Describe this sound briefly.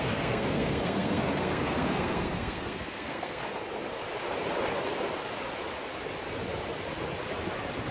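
Small ocean waves breaking and washing up onto a sandy beach.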